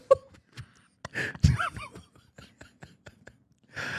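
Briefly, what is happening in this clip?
A man laughing hard, in short breathy wheezes and gasps with a few voiced squeaks early on.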